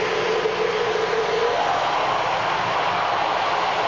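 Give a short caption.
Countertop blender motor running steadily under load, blending a thick batter of overripe bananas and sunflower seeds.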